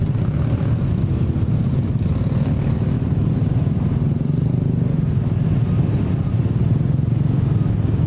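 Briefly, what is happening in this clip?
Steady low rumble of a KRL TM6000 electric commuter train, an ex-Tokyo Metro 6000 series unit, running along the track as it draws away.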